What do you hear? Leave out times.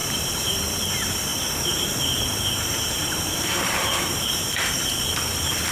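Night insects chirping steadily in several layers, one a rapid pulsing trill.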